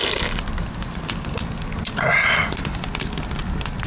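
Wood fire crackling and popping in a small metal fire box, sharp snaps scattered throughout. Twice a short breathy sound from the person close by, the louder one about two seconds in.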